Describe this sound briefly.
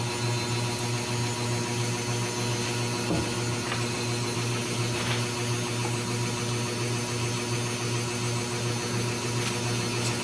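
Steady electrical hum and hiss of room tone.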